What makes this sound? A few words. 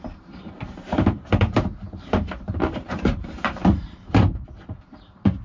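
plastic handling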